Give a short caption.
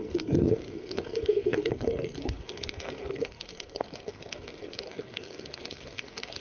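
Water sloshing and gurgling around a snorkeller, with many irregular knocks and splashes.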